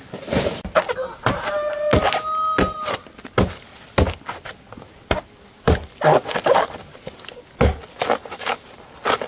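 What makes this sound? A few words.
chopping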